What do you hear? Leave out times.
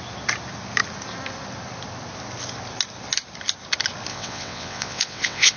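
Heritage Rough Rider single-action .22 revolver clicking as its cylinder retention pin is pushed home over a freshly fitted .22 Magnum cylinder and the action is handled. A few light clicks.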